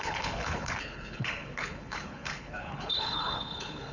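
Voices calling out on a football pitch with several sharp knocks in the middle, then a referee's whistle blowing from about three seconds in: the final whistle.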